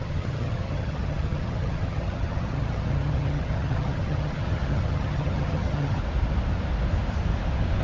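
VL80S electric freight locomotive approaching with a train of tank cars: a steady low rumble of wheels on rail that grows gradually louder.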